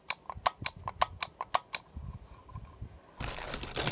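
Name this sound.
handling noise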